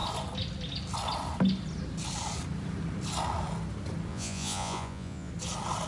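Hand-milking a cow: spurts of milk squirting into a plastic cup, about one a second. A single sharp knock comes about a second in.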